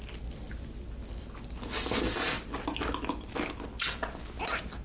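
Close-miked eating sounds of Chicago-style pizza with its crisp crust: bites and wet chewing. The loudest moment is a bite about two seconds in, followed by a few sharp clicks.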